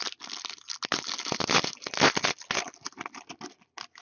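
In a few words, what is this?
card pack wrapper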